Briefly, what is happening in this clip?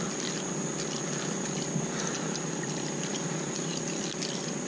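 Water lapping and trickling softly against a plastic kayak hull on calm water, with a few faint ticks and a steady high-pitched whine.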